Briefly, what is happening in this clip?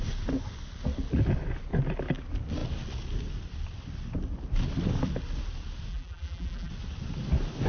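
Wind buffeting the camera microphone, a heavy low rumble, with irregular thuds and rustles of inline skates rolling and striding through grass.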